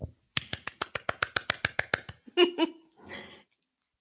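Quick, even hand clapping, about fourteen claps in under two seconds, then a short vocal call and a breathy burst.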